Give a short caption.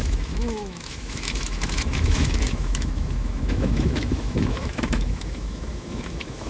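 Jeep Wrangler engine running low and steady, heard from inside the cabin while it crawls over rough ground, with scattered knocks and thumps.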